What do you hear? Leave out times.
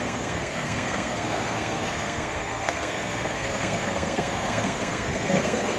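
Small gulf waves washing onto the beach and wind on the microphone, with an engine running low underneath.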